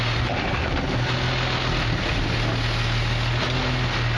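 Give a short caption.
Diesel engine of a Peterbilt 320 garbage truck running with a steady hum while the McNeilus Autoreach hydraulic arm grabs a curbside cart, lifts it and dumps it into the hopper, with clatter and knocks from the cart and load.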